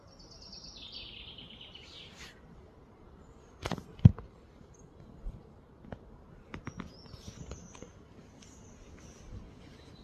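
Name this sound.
bird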